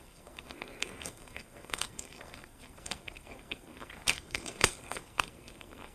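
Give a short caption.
A person biting into and chewing crispy fried chicken wings up close.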